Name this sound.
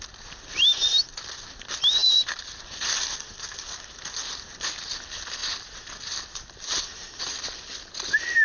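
footsteps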